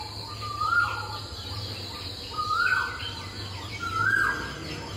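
A bird calling in the background: four short calls, each rising to a held note and then dropping away, about one every second and a half, over a faint steady high whine.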